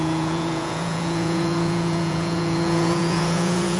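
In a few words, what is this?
diesel engine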